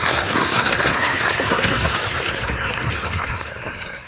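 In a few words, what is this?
flowing water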